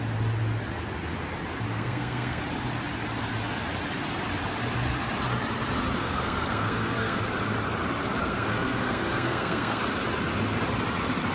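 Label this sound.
waterfall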